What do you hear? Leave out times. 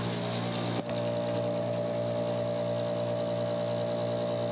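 Tractor engine running at a steady idle, warming up before the silage blower is loaded.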